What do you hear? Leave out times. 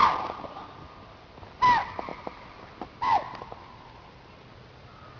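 An animal calling.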